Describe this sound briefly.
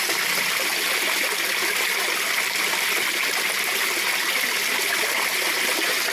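Small garden pond fountain running: water trickling and splashing steadily into the pond.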